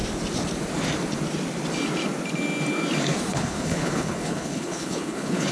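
Handheld metal detector pinpointer giving a brief steady high tone about two seconds in, signalling metal in the sand, with a sharp click about a second later.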